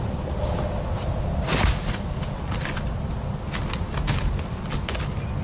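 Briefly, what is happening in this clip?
Dead tree limbs being dragged and dropped.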